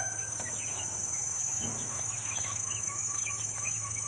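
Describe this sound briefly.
Village chickens.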